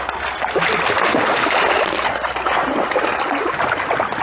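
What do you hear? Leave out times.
Kayak paddle strokes.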